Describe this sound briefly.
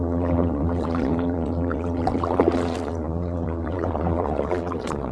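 Kayak paddle strokes.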